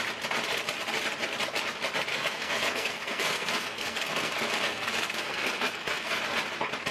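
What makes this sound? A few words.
paper bag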